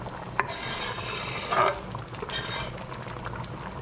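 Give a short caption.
A kitchen knife scraping chopped onion, scallion and garlic off a bamboo cutting board into a pot, with scattered scrapes and clinks of utensils against the pot. Under them the stew simmers steadily.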